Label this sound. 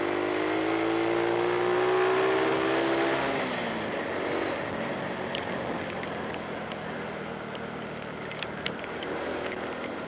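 vehicle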